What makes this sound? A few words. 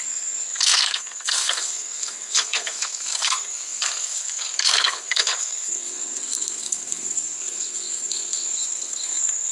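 insects, bamboo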